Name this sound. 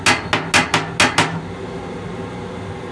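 toilet seat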